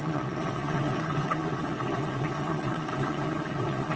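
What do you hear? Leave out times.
DVD player loading and reading a disc: a few sharp clicks as the disc goes in.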